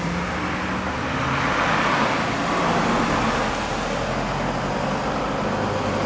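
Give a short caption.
A motor vehicle passing close by.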